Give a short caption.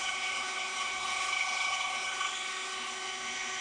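Surface grinder's wheel grinding the outside diameter of a hardened steel drill bushing spinning on a tapered mandrel between motor-driven electric centers. It makes a steady, even sound of several held tones over a grinding hiss, taking a light finishing pass.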